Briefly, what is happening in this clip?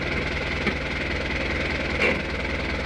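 Fiat 65-90 tractor's diesel engine idling steadily, with a few short sharp knocks scattered through.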